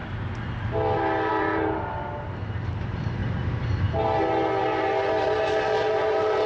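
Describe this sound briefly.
Norfolk Southern diesel freight locomotive's air horn sounding the grade-crossing signal: two long blasts, a short one and a final long one. A crossing bell rings in the background.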